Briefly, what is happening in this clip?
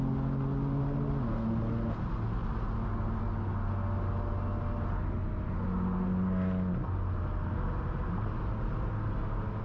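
Straight-piped BMW M4 F82's twin-turbo inline-six exhaust running loud under way. Its drone climbs slowly in pitch and changes abruptly several times.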